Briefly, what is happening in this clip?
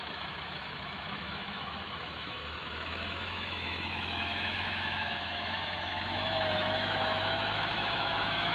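Diesel farm tractor engine labouring as its front blade pushes a load of soil.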